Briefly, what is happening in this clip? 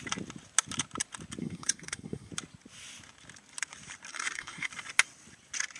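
Plastic parts of a homemade PVC fish trap being handled: sharp clicks and crinkling as a clear plastic funnel is worked into a slotted black plastic basket.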